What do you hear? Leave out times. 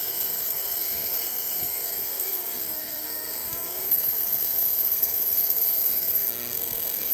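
Fiber laser engraver running while it marks a brass coin: a steady mechanical hum with a constant mid tone.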